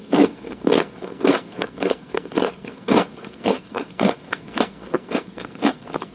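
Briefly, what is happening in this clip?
Chewing and crunching a thick milk chocolate bar with Oreo cookie filling, close to a clip-on microphone.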